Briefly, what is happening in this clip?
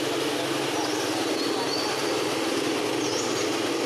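Outdoor ambience: a steady low mechanical hum and rumble.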